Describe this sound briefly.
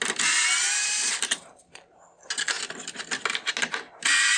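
Small cordless electric screwdriver backing out T20 Torx screws from a plastic headlight housing.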